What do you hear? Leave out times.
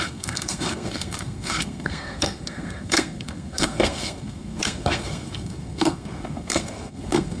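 Fluffy, clicky clay-mixed slime being stretched, folded and pressed by hand, giving off irregular sharp clicks and pops over a soft squishing.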